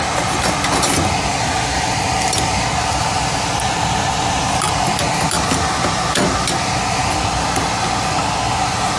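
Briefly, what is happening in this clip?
Hands handling wiring and wire nuts in a furnace's sheet-metal junction box: a few sharp clicks and rattles.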